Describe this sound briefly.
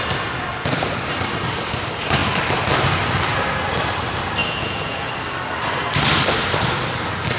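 Volleyball spikes.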